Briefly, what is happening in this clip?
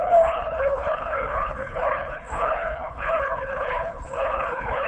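A pack of beagles baying on a trail, several voices overlapping without a break: hounds running a swamp rabbit.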